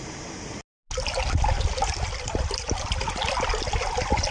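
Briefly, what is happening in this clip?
Shallow stream running and splashing over stones, with a few low thumps.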